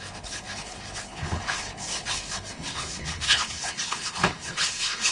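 Pastry brush rubbing oil over a metal baking tray in a run of short back-and-forth strokes.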